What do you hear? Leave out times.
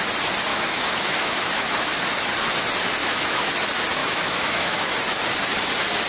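Hailstorm: hailstones falling thickly and pattering on the ground and surroundings as a dense, steady hiss.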